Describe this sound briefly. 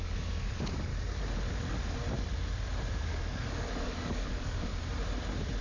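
Motorcycle riding along: steady engine and road rumble under wind buffeting the microphone.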